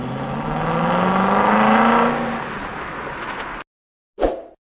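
Car engine revving, its pitch climbing for about two seconds, then easing back before cutting off suddenly, followed by a single short thump.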